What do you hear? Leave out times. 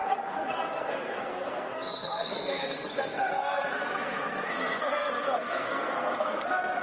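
Voices of coaches and spectators calling out over a wrestling bout in a large, echoing gym.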